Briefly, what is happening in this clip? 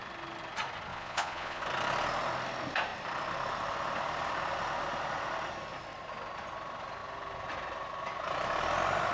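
John Deere tractor's diesel engine running steadily under load as it pulls a disc harrow through the soil.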